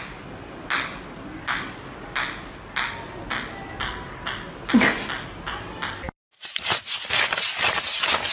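A small hollow plastic ball, like a ping-pong ball, bouncing on a tiled floor: about a dozen ringing pings that come faster and faster as the bounces die away. After a short gap about six seconds in, a dense run of quick crackles takes over.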